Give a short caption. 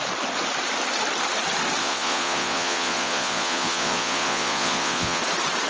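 Stream water rushing and splashing over rocks in a steady, even rush.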